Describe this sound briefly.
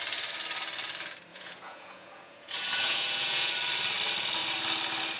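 A wood lathe spinning a Golden Cypress spindle blank while a gouge cuts along it. There are three long stretches of loud cutting noise.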